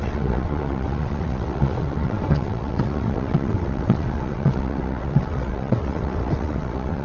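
Steady rumble inside a passenger train carriage, with footsteps coming down the aisle, evenly paced at somewhat under two steps a second from about one and a half seconds in.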